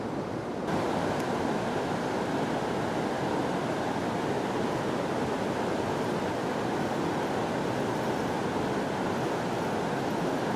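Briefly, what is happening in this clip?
Steady rush of river water running over a rocky riffle.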